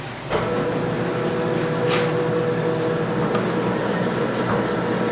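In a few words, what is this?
machine hum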